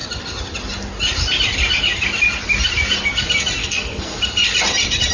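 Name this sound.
bird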